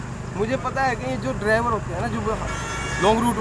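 A passing road vehicle rumbles and sounds its horn briefly, a steady tone lasting under a second about two and a half seconds in, under men talking.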